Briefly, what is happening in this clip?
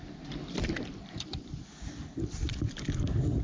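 Low rumble of wind and water noise.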